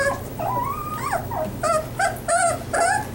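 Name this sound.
puppy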